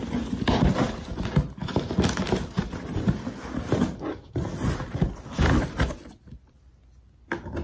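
Scissors cutting the packing tape on a cardboard shipping box, then the cardboard flaps being pulled open, with tape tearing and cardboard rustling and a sharp snap about half a second in. It stops about six seconds in, with a brief rustle near the end.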